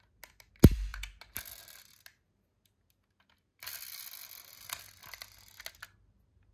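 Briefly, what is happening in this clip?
Small die-cast metal toy cars being handled.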